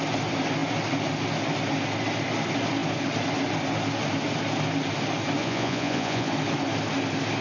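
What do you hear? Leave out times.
QX-608 brush-roller potato peeling and washing machine running: a steady mechanical drone from its 0.75 kW motor and six rotating brush rollers, mixed with potatoes tumbling and knocking over the brushes under a water spray.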